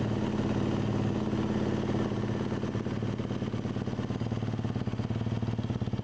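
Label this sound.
motorcycle engine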